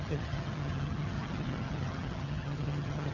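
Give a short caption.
Off-road 4x4's engine running with a steady low rumble as it drives along a rutted, muddy dirt track, heard from on board the vehicle.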